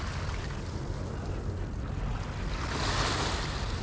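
Small waves breaking and washing up a pebbly, rocky shore, one wash swelling louder about three seconds in, with wind rumbling on the microphone.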